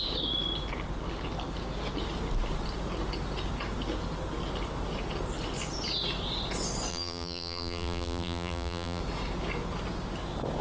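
Early-morning birdsong: two quick phrases of falling high notes, one right at the start and another about five and a half seconds in. Faint clicks of chewing and cutlery run underneath.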